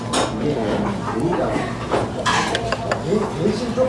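Murmur of voices in the background, with a few short clicks of steel chopsticks against plates and bowls, about half a second and two and a half seconds in.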